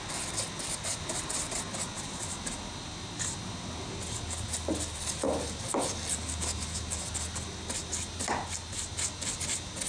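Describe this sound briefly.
Stiff paintbrush dabbing and scrubbing watery grey acrylic paint into the crevices of model rock castings.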